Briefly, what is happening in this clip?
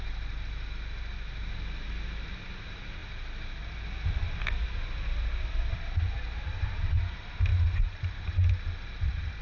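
Go-kart engines idling in a steady low running.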